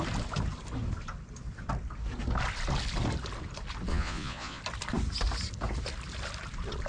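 Small waves lapping and slapping against a fishing boat's hull in wind, with irregular knocks and thuds throughout.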